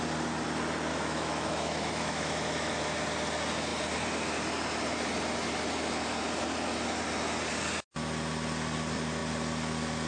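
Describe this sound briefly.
Van's RV-6 light aircraft's piston engine and propeller droning steadily in cruise, heard from inside the cockpit. The pitch holds constant.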